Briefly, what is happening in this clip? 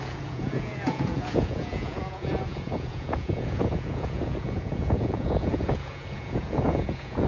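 Wind buffeting the microphone in gusts over the rush and splash of choppy water along a small sailboat's hull as it sails.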